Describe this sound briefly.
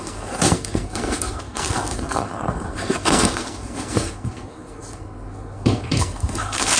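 A cardboard shipping box being cut open and handled.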